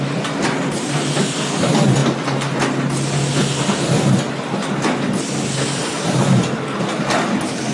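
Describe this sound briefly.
Heidelberg KSBA cylinder letterpress running, its mechanism clattering over a steady hiss as it feeds and prints sheets.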